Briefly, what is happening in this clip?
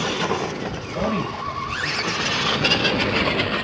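Radio-controlled monster trucks racing on a dirt track: motors whining up and down in pitch as they accelerate, with tyres scrabbling through loose dirt and several sharp knocks from jumps and landings.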